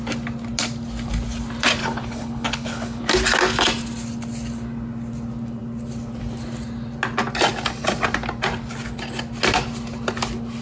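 Hard plastic vacuum parts being handled: scattered clicks and knocks as the floor head of a cordless stick vacuum is turned over and its bristle brush roll is taken out and held up, over a steady low hum.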